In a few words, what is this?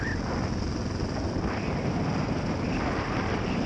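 motorcycle engine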